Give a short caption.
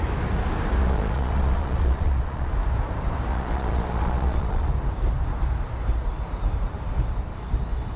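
Steady low wind rumble on a bicycle-mounted camera's microphone, with city traffic passing in the next lanes.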